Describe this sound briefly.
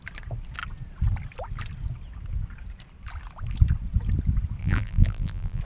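Small waves lapping and splashing against the hull of a drifting outrigger boat, with many short irregular slaps.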